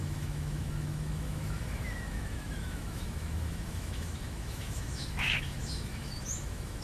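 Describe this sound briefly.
Scattered short chirps and calls from house sparrows and European starlings feeding on the ground.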